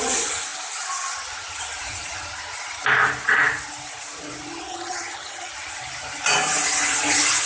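Ground spice paste sizzling in hot oil in a metal kadai while a spatula stirs and scrapes it. Two sharp knocks on the pan come about two and a half seconds in, and another about six seconds in, after which the sizzling is louder.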